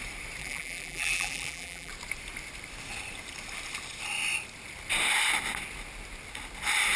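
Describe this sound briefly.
Kayak paddle strokes.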